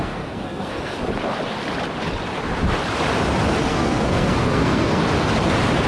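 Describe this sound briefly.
Breaking surf washing in around a microphone held low at the water's edge, with wind buffeting the microphone.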